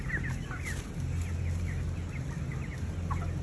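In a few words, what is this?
chicken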